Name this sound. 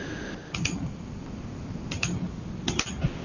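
computer clicks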